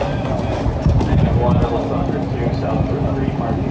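Hoofbeats of a warmblood mare cantering on sand arena footing, most distinct in the first two seconds as she passes close by, over background voices. A steady low hum comes in about halfway.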